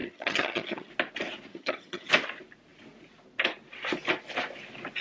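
Cardboard shipping box and its packing being handled and rummaged through: irregular rustling, scraping and crinkling in two bouts, with a short lull a little past halfway.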